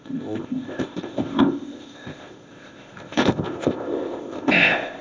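Scattered knocks and bumps of a heavy wood stove being hand-lifted and pushed up into a raised doorway, with a short scraping burst about four and a half seconds in.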